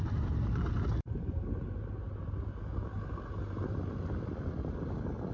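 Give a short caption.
JCB 3DX backhoe loader's diesel engine running.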